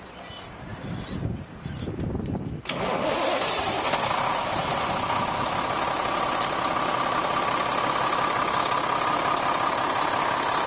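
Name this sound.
diesel engine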